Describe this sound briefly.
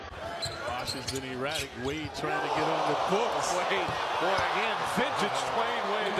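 Arena game sound.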